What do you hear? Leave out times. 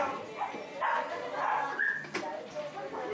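Shih Tzu puppy giving a few short yips.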